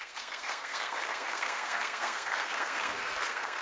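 Audience applauding: a crowd of many hands clapping that starts right away, builds within the first second and then holds steady.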